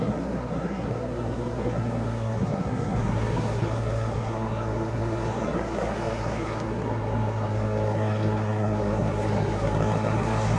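David Brown VIG/1C aircraft-towing tractor's engine running steadily as it tows a Lancaster bomber, getting gradually louder as it comes closer.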